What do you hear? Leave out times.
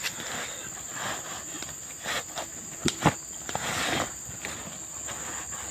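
A steady, high-pitched insect drone, with rustling of cloth and scattered small clicks and knocks as trousers are pulled off and handled.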